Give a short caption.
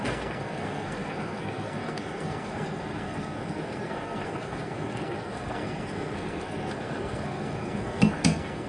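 A spoon stirring thick curry gravy in an open metal pressure cooker pot over a steady low hiss.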